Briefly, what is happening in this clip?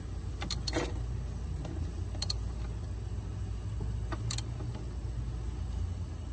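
A handful of sharp, separate metallic clicks and taps from a hand ratchet and socket being worked on the battery positive terminal nut, over a steady low hum.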